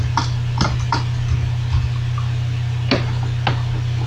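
Computer keyboard keys being typed, a handful of sparse, separate clicks with a longer gap in the middle, over a steady low electrical hum.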